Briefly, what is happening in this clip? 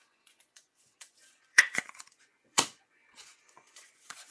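Football trading cards and their pack wrapper being handled on a table: light rustling and crinkling with scattered sharp taps and clicks.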